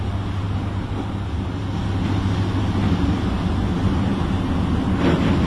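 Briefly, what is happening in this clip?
Cab noise of a moving Class 7E electric locomotive.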